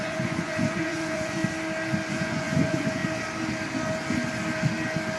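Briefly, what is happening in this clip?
Brushless-motor RC jet boat running at steady throttle while towing a capsized RC boat: a thin, constant whine from its motor and water-jet drive. Wind rumbles on the microphone underneath.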